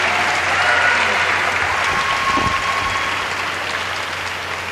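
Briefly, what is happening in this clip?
Audience applauding, the clapping fading gradually.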